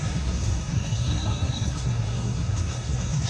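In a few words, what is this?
animal calls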